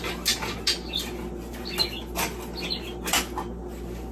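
Scattered light clicks and taps of small objects being handled on a kitchen counter, with a few faint high squeaks in between.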